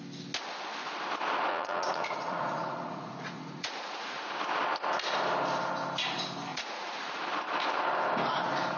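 Glock 17 9mm pistol fired three times, slow deliberate shots about three seconds apart, each sharp crack followed by echoing reverberation off the indoor range's walls.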